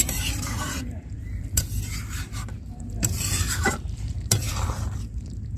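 A metal spatula stirring and scraping a simmering fish curry in an iron kadai, in about five scraping strokes over a steady sizzle, as the curry reaches the end of its cooking.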